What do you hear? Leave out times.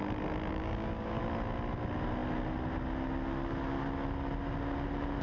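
Yamaha WR450F supermoto's single-cylinder four-stroke engine revving up and down repeatedly as the rider works the throttle through wheelies. Later it holds one long, steady climb in revs.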